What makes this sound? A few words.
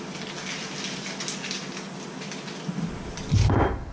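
foil wrapper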